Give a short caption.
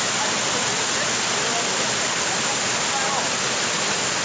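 Waterfall cascading over limestone steps into a pool: a steady, loud rushing of water that holds even throughout.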